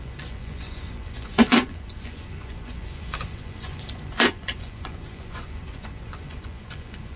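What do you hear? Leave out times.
Plastic latches of an HP Pavilion computer's back cover snapping into place as the cover is pressed down along its edge.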